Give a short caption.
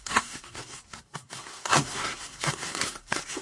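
A paper padded mailer with a bubble-wrap lining being cut open with a small blade and handled, crinkling and rustling in irregular bursts.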